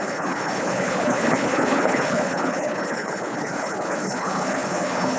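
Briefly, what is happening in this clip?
Dyson Ball Animal 3 upright vacuum cleaner running over hair on low pile carpet: a steady rush of air with a thin steady whine.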